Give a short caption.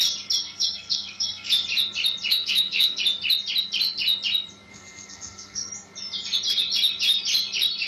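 Ciblek (bar-winged prinia) singing.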